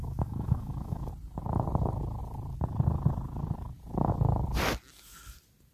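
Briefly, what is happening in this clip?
Domestic cat purring close to the microphone, a low rumble in long pulses with short breaks between breaths.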